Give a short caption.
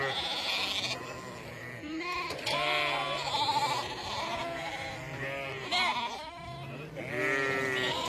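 A large mob of young sheep bleating, many overlapping calls rising and falling without a break.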